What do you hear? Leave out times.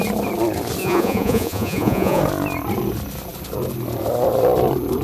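Lions snarling and roaring without a break in an aggressive fight, lionesses facing off against a male lion.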